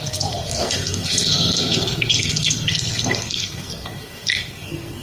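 Milk pouring from a steel pot into a kadai with melted ghee, a faint run of small splashes and drips. The pour tails off about two-thirds of the way through, and a single light tap follows.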